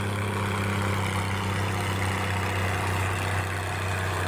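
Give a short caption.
Farm tractor's diesel engine running steadily and loudly under throttle.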